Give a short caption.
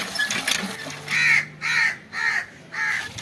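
Water pouring from a pipe and splashing into a metal colander and bowl.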